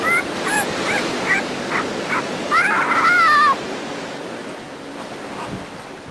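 Newborn Border Collie puppy, held on its back, giving a string of short high squeaks and then one longer, louder whining cry that rises and falls, over a steady hiss. The sound fades out near the end.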